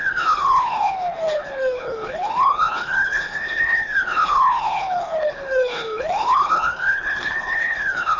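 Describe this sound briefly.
Police car siren wailing.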